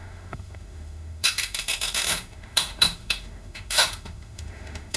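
Plastic cable tie being pulled tight through its ratchet: a quick run of zipping clicks about a second in, lasting about a second, followed by a few separate clicks as it is worked tighter.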